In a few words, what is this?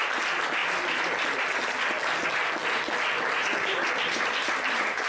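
audience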